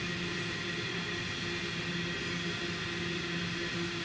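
Coal hopper wagons of a heavy coal train rolling past on the rails: a steady rumble and hiss with a continuous low droning tone.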